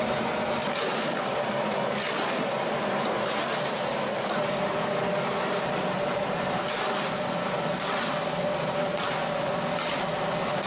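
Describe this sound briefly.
Food-factory kitchen work: a steady machine hum with many irregular clinks and knocks, like utensils or containers being handled.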